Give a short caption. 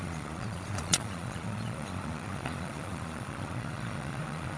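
Floodwater rushing over a roadway, with a steady low motor hum.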